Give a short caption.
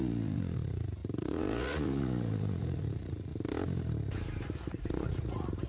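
KTM RC 200 single-cylinder engine being revved hard through a handmade bend pipe and aftermarket exhaust, with the dB killer taken out.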